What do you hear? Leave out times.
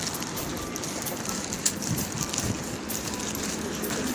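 Steady outdoor street noise picked up while walking: wind on the microphone and the hum of traffic, with faint, indistinct voices.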